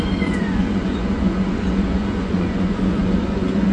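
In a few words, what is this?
kitten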